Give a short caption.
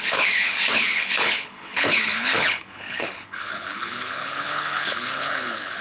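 Six-legged walking robot's servo motors whining.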